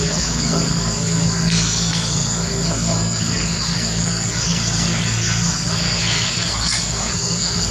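Steady high-pitched chorus of insects, crickets or cicadas, buzzing without a break. Two short clicks come through it, about one and a half seconds in and again near the end.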